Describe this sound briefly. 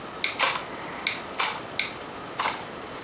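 DIY Geiger counter clicking at an irregular, sparse rate, each click a detected count.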